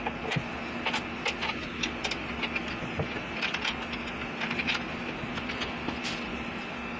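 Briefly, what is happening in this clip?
Metal parts, bolts and hand tools clinking and rattling in a run of separate sharp clicks during assembly of a planer and its stand, over a steady background hum.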